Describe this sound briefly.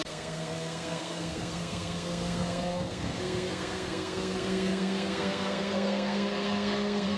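Fiat 600-bodied TC 850 race car lapping at speed, its small four-cylinder engine holding a high note that climbs steadily through the revs.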